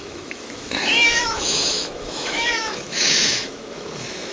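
Domestic cat meowing twice, short arching meows about a second and a half apart.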